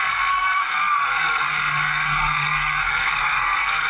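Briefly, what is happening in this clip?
Rotax Max 125cc two-stroke kart engine heard onboard at race pace, its pitch rising on the straights and falling back as it comes off the throttle for corners.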